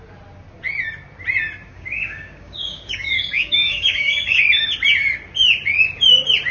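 Chinese hwamei singing: a fast run of whistled notes sliding up and down, starting about a second in and coming thick and fast from about three seconds on.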